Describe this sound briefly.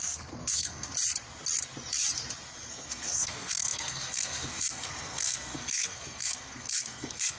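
Hand ratchet wrench backing out bolts on a valve spring compressor tool bolted to the cylinder head.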